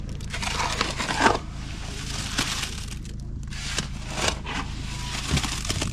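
Irregular rustling and crinkling handling noise with a few sharp knocks, loudest a little before one and a half seconds in.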